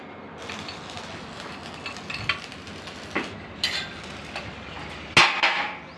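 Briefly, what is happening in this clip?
A hammer striking welded steel: a handful of sharp metallic clanks that ring briefly.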